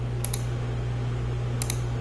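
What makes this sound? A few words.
mouse click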